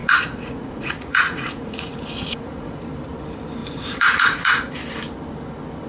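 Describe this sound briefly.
Small round retractable tape measure clicking as its tape is pulled out.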